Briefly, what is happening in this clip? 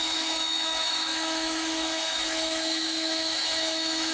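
A three-spindle CNC wood lathe running, turning wooden balusters. It gives a steady, pulsing mechanical hum.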